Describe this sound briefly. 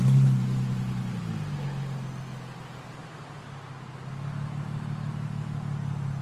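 Mercedes-Benz E350 coupe's 3.5-litre V6 running through a straight-piped exhaust with the mufflers deleted. It idles, is revved several times with each rev climbing and dropping back.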